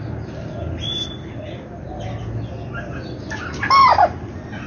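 A chicken gives one loud, short squawk about four seconds in, its pitch rising and then falling. A small bird chirps briefly about a second in.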